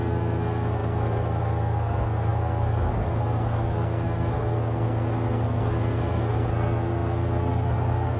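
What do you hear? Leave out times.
Multirotor drone's motors and propellers humming steadily at one pitch, a strong low hum with many evenly spaced overtones above it.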